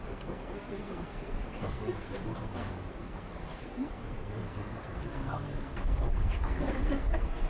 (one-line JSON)
{"title": "Câmara De Lobos - observation deck", "date": "2015-05-05 13:30:00", "description": "(binaural) tourists admiring the view and taking pictures on the observations deck. sounds of the crashing ways down the cliff many meters below.", "latitude": "32.66", "longitude": "-17.00", "altitude": "527", "timezone": "Atlantic/Madeira"}